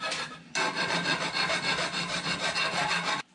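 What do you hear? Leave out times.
Metalworking bench handling.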